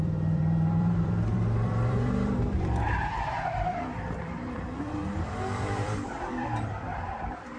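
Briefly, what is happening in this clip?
Turbocharged Chevy Silverado pickup's engine revving up and falling back again and again while its tyres squeal and skid through drifts.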